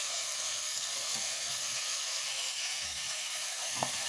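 Food frying in a pot on the stove: a steady sizzle as it browns, with a faint click or two near the end.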